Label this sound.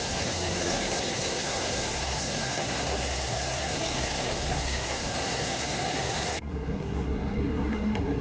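gas stove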